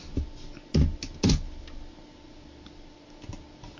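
Computer keyboard keystrokes: a light tap, then two loud key presses about half a second apart about a second in, and a few faint clicks later.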